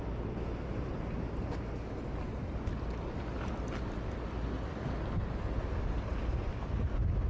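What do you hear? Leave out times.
Wind buffeting the microphone in a steady low rumble, over the wash of sea water lapping.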